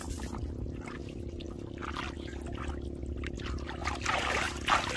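Hands splashing and scooping in shallow muddy water, with water trickling and pouring off what is lifted. The splashing is louder and busier from about four seconds in.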